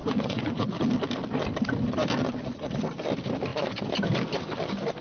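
Donkey cart rolling over a stony dirt road: a steady, irregular clatter of the cart jolting on rocks, mixed with the donkey's hoofbeats.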